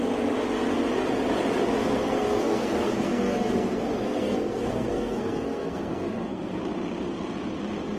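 A pack of dirt-track stock cars racing together, their engines blending into one dense, loud drone that is strongest in the first half and eases a little later. There is a short thump near the end.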